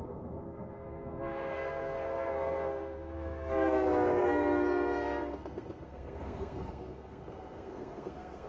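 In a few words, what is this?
train horn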